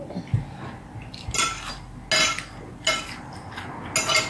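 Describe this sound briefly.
Cutlery clinking and scraping against dinner plates as people eat.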